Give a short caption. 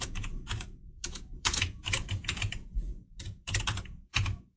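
Typing on a computer keyboard: irregular runs of key clicks with short pauses.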